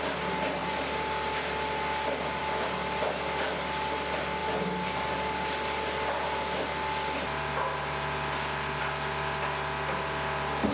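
Dreher S 34/52 SRV plastics granulator running empty, a steady mechanical hum and whine with a few held tones. The motor is drawing only about 20 A, so the mill is not yet cutting. The tones shift about seven seconds in, and there is a single knock near the end.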